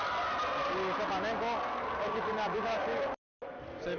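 People's voices talking in a sports hall, cut off by a brief total dropout to silence about three and a half seconds in, where the video is edited.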